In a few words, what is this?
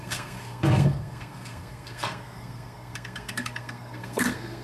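knocks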